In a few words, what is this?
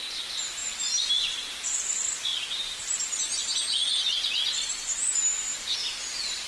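birds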